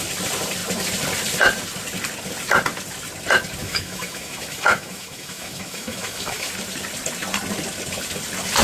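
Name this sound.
knocks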